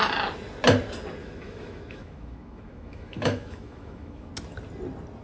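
A few sparse handling sounds from a small glass medicine bottle: short knocks and a light clink as an elderly woman takes it up and swigs from it, with a breath early on, and quiet room tone between.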